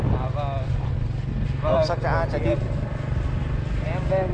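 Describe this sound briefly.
Motorcycle engine running steadily in low gear along a rough uphill dirt track, a continuous low drone.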